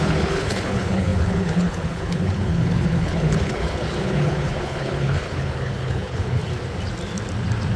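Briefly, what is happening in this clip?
Motorcycle engine running while riding in traffic.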